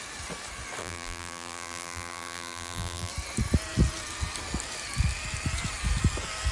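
Small electric drive motors of a cardboard RC tractor whining steadily as the model drives over sand, with irregular low thumps.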